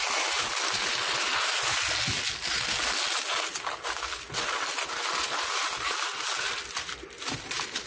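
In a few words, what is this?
tissue paper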